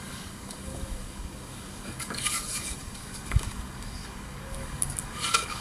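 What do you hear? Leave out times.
Loose pallet-wood boards handled on a wooden worktable: a few light knocks and scrapes as they are shifted and stood on edge.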